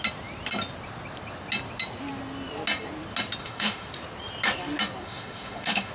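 A metal fire tool clinking against an iron fire grate while coals are raked and stirred, about a dozen sharp metal clinks at irregular intervals.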